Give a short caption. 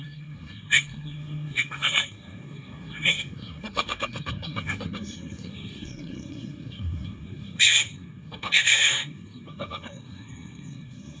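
Goats bleating, a doe with her newborn kids.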